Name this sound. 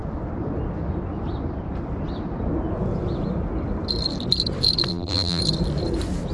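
insect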